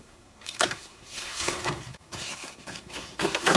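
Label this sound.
paper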